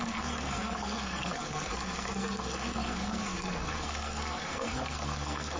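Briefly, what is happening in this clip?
Shallow water trickling steadily over a flat rock ledge and spilling into a pool; a faint, even running and pouring sound.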